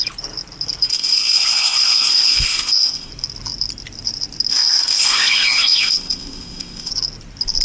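Crickets chirring steadily in a high, continuous trill. Two louder spells of rustling noise come about one and four seconds in.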